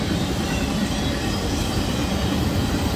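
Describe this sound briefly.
Norfolk Southern freight train of enclosed autorack cars rolling past.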